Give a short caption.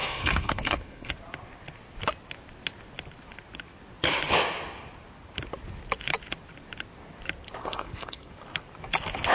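Paintball markers firing in sharp pops, scattered through and sometimes in quick runs, with paintballs smacking into the wooden bunkers and props, interspersed with stretches of noisier movement.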